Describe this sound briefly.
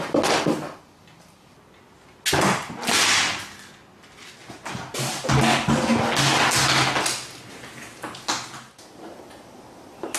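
Thumps, scuffs and rustling of cats jumping into and scrambling inside cloth laundry hampers and a tall plastic bin, heard in several short, separate bursts.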